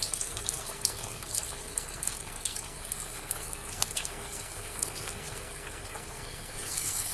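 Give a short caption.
Hot oil sizzling and crackling steadily as samosas deep-fry in a kadai.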